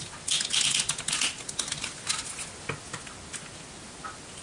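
Thin clear PVC sheet being handled and pressed into place on a glued leather frame: a cluster of light plastic clicks and crackles in the first second and a half, then a few sparse ticks.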